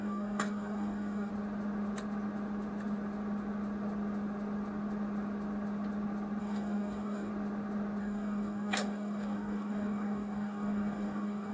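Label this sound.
electric motor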